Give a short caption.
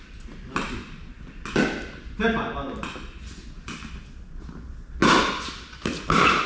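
Sharp pops of a plastic pickleball against paddles and the court, echoing in an indoor hall: a few spaced hits.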